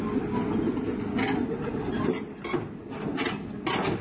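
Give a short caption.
Komatsu PC200 hydraulic excavator crawling off a truck's deck.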